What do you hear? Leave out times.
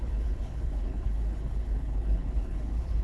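Steady low rumble of a Union Pacific freight train's cars rolling past, heard from inside a car.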